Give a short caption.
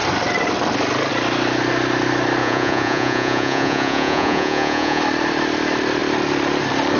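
ATV (quad) engine running steadily under way.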